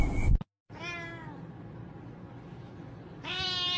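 A domestic cat meowing twice. The first meow, about a second in, is short and falls in pitch. The second, near the end, is louder and longer. A brief loud noise at the very start cuts off abruptly about half a second in.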